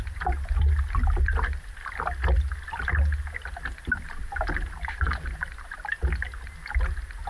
Antakalnis, Lithuania, hydrophone at the bridge
underwater microphone at the bridge